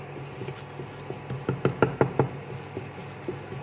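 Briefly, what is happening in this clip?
Wooden spatula knocking and scraping against a nonstick kadai while stirring chopped onion frying in butter.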